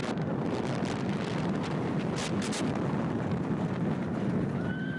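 Wind rushing hard over the microphone and the steel roller coaster train running on its track at speed, with a rider's long, high scream about four and a half seconds in.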